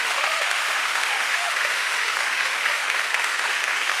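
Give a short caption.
A large audience applauding steadily, a dense wash of clapping hands that holds without a break.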